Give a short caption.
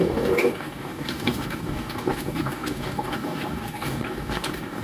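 Thick creamy mushroom soup bubbling at a simmer in a frying pan, a steady run of small pops and spits.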